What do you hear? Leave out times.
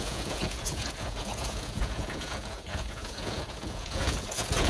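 A flock of domestic pigeons crowding a feeder, cooing, with wings flapping as they jostle.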